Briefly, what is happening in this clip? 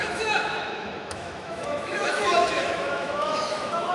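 Men's voices shouting in an echoing sports hall during a grappling bout.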